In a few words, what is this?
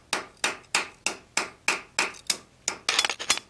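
hammer on anvil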